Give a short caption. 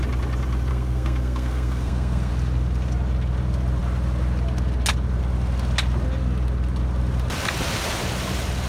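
Sailing yacht's inboard engine running steadily under power, a low even drone.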